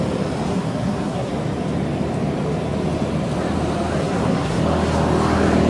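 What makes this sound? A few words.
engine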